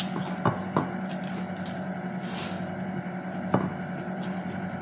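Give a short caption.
Mouth sounds of eating by hand: soft wet chewing and squishy smacks, with a few sharper clicks scattered through, over a steady low hum.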